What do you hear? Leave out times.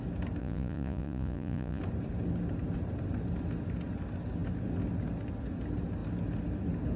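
Steady rain in a thunderstorm over a low continuous rumble, with a couple of faint ticks of drops.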